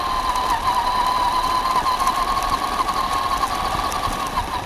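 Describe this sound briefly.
Traxxas Stampede 4x4 RC car's electric motor and gearbox whining as it drives over gravel, the whine rising and falling in pitch with speed.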